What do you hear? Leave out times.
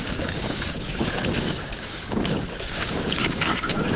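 Wind buffeting the camera's microphone, with water sloshing and splashing as a stand-up paddle's blade strokes through the river beside the board.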